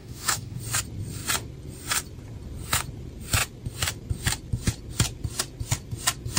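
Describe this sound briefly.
Kinetic sand crunching as a round metal tube cutter is pushed into moulded sand shapes again and again.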